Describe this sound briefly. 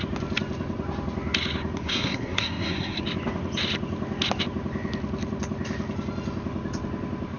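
Jute leaves being plucked by hand: crisp snaps and rustles as leaves are torn from the stems, in irregular clusters. Underneath runs a steady engine drone.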